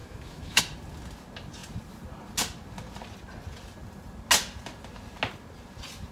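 Digging: a garden tool chopping into soil in four sharp strikes, one or two seconds apart, to dig out a clump of lily.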